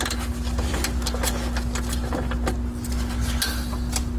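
Irregular metallic clicks and clinks of a ratchet and socket being worked onto a brake caliper bracket bolt, over a steady low hum.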